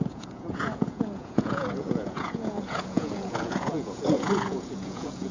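Hoofbeats of a horse cantering over a gravel arena surface: a run of dull, uneven knocks.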